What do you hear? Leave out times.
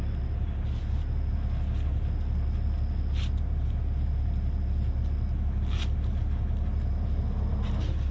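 Steady low rumble of traffic on a highway close by.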